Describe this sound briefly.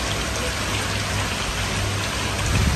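Water pouring from a spillway outlet into a koi tank, a steady splashing over a low hum.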